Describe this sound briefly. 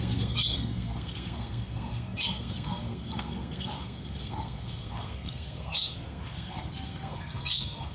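Baya weavers calling at their hanging nests: seven loud, short, sharp chirps at uneven intervals over softer chattering.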